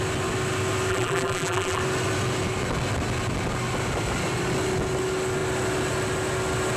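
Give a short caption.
Jenbacher biogas gas-engine generator set running at a steady speed: a loud, dense engine noise with a constant droning tone.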